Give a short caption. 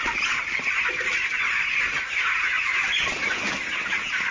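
A large flock of young broiler chickens cheeping continuously, many high calls overlapping into a constant chorus.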